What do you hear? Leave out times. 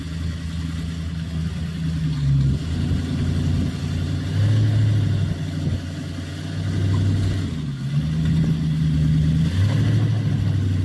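Rock buggy's engine working the buggy up a rocky ledge, revving up and dropping back several times as the throttle is worked.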